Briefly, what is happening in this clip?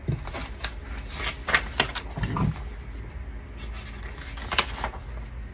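Sheets of printed paper rustling and sliding against each other as a stack of pages is leafed through by hand.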